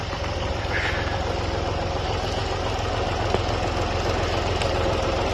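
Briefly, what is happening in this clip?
John Deere tractor engine running as the tractor is driven slowly.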